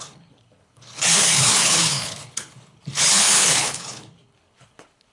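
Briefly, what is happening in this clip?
Knitting machine carriage slid back and forth across the metal needle bed, knitting plain rows.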